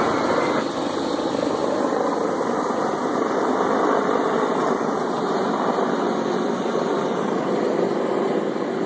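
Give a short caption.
CH-53 Super Stallion helicopters flying over, a steady noise of rotors and engines.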